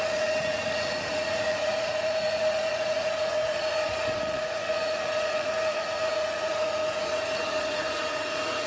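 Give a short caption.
Vax carpet cleaner running with its hose hand tool on stair carpet: a steady motor-and-suction whine with one strong pitched hum.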